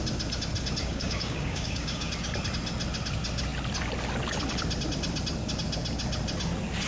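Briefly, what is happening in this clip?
Calling wildlife.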